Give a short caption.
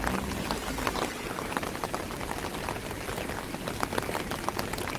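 Steady rain falling, with many close drop hits over an even hiss.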